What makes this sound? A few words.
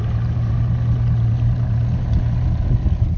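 outboard motor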